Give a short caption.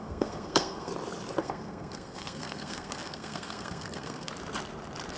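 Packaging being handled.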